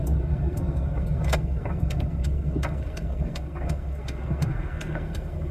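Road and engine noise heard inside a moving car's cabin: a steady low rumble, with light scattered clicks.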